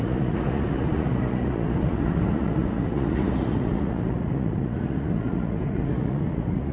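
R142 subway train pulling away along the track, a steady rumble that slowly fades as it recedes down the tunnel.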